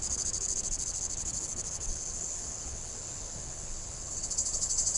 Le Parc du Confluent, Rte de Lacroix - Falgarde, 31120 Portet-sur-Garonne, France - Le Parc du Confluen
cicada, walker, wind in the trees
Captation : ZOOM H6
France métropolitaine, France, August 2022